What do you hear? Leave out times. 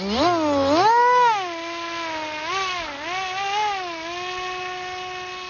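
Electric motor and propeller of a small RC foam delta-wing plane whining in flight.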